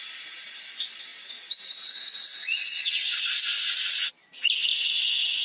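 High-pitched chirping of small birds over a steady insect trill, cutting out completely for a moment a little past the middle, then resuming.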